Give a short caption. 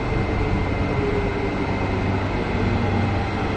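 Steady rumble and hum of an underground rail station, with the whine of a Hyundai Rotem electric commuter train approaching through the tunnel.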